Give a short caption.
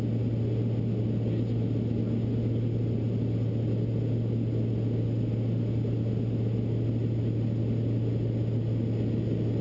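Twin Pratt & Whitney PT6A turboprop engines and propellers of a Beech 1900D in flight, heard from inside the cockpit as a loud, steady low drone and hum that holds an even pitch and level throughout.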